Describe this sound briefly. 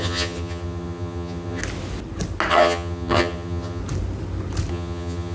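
Clear slime being scraped out of a plastic bottle with a metal spoon into a glass bowl of sequins: soft sticky slime sounds and scattered clicks of the spoon against bottle and bowl.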